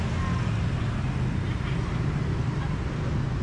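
Steady low rumble of busy street traffic, mostly motorbikes with some cars passing.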